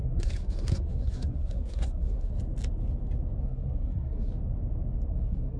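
Steady low rumble of a semi-truck's diesel engine idling, heard inside the cab, with a few light clicks and rustles in the first three seconds.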